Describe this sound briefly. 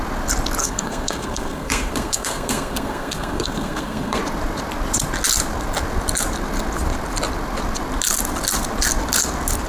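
Mealtime eating sounds of rice and red-bean curry: chewing.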